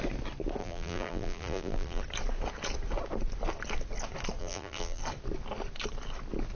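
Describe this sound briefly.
A large mouthful of sushi being chewed.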